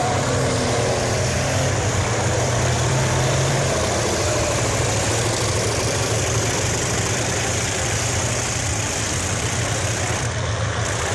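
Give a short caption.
Diesel engines of several racing combine harvesters, running loud and steady with a deep low hum, under heavy load and pouring black smoke.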